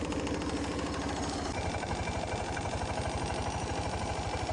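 Suzuki Burgman 400 scooter's single-cylinder engine idling. Steady at first; a little under two seconds in the sound changes to a coarser, evenly pulsing idle.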